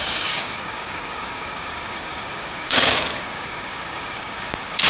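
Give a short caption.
Desktop computer DVD drive: sharp clicks and the tray mechanism whirring as it ejects and closes, several times, over a steady hum.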